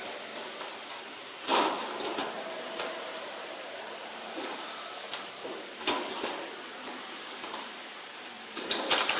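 Thin sheet metal for a solar water heater's outer tank rattling and clanking as it is handled and pressed into place on the locking machine's bed. There are sharp clatters about two seconds in, a few smaller ones in the middle, and a louder cluster near the end, over a steady workshop hum.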